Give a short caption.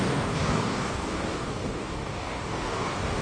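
Small sea waves breaking on a sandy shore, with the foam washing up over the sand.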